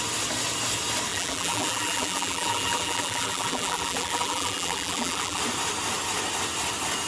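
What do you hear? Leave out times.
Band sawmill blade cutting lengthwise through a huge trembesi (rain tree) log: a steady hissing rasp with scattered clicks and knocks.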